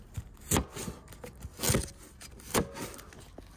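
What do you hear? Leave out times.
Knife cutting vegetables on a wooden cutting board.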